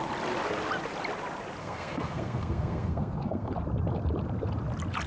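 Sea water sloshing and splashing around a half-sunken wreck. About three seconds in it turns into a muffled underwater sound, with only a low rumble left and the hiss gone.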